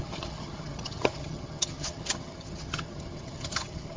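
Scattered light clicks and crinkles of a person moving about and handling crumpled sheet material, over a low steady hum.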